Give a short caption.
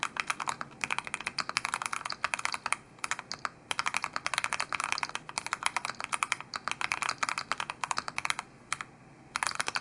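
Fast, continuous typing on a SAM S46 40% keyboard with stock Gateron Oil King linear switches, a POM plate and ePBT keycaps. The key clicks come densely.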